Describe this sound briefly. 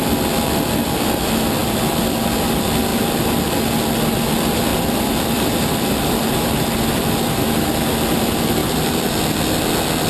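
Giant-scale RC Piper Cub's engine and propeller running loud and continuous in flight, heard from a camera mounted on the airframe beside the engine.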